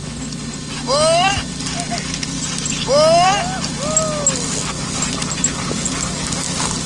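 Sled dogs in a running team giving a few short yelps that rise and fall in pitch: one at the start, one about a second in, and two close together around three seconds in. Faint scattered clicks and crunches follow.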